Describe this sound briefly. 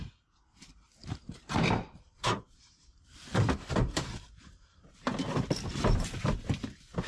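Clunks and thumps of a Polaris RZR bucket seat being handled and set down onto its mounting base, sharp knocks of plastic and metal.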